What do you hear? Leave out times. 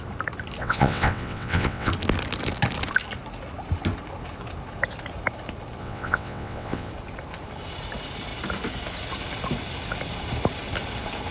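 An egg frying in a pan.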